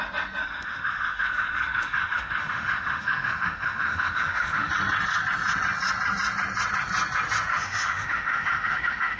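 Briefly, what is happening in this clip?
HO scale model steam locomotive's sound decoder chuffing through its small speaker: a quick, even chuff with a hiss, running steadily.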